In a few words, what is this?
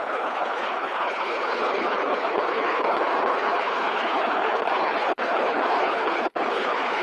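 background noise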